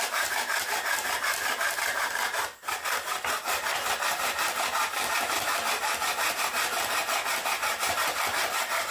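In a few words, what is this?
hand saw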